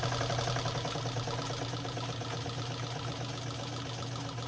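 Nelco electric sewing machine running at a steady speed, sewing a straight stitch through a double layer of denim: a motor hum under a rapid, even stitching rhythm.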